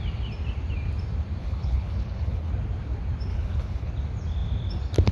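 Woodland ambience: a steady low rumble with a few short, faint songbird chirps scattered through it. A single sharp click about five seconds in is the loudest sound.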